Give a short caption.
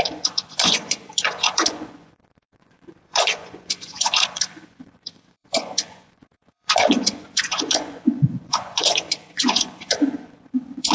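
Computer mouse clicking faintly, in quick runs of several clicks with short pauses between.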